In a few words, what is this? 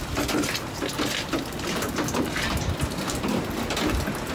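dog paws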